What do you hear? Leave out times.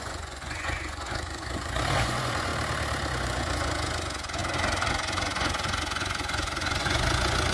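Fiat 640 tractor's diesel engine running steadily under load as it pulls a disc implement through the field.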